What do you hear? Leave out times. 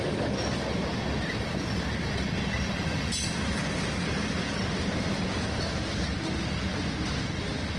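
Freight train cars rolling past at a grade crossing: a steady rumble of steel wheels on the rails.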